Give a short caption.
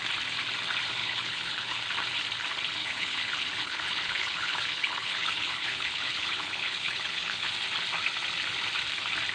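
Chicken pieces deep-frying in hot oil in a metal pan.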